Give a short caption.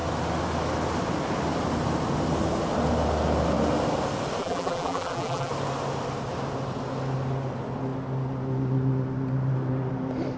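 Powerhouse Cone mini cone fountain firework burning.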